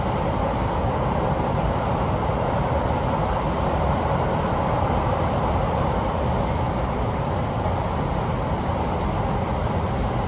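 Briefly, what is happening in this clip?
Sotetsu 20000 series electric train running at a steady speed through a tunnel, heard from the driver's cab: a constant rumble of wheels and running gear on the rails.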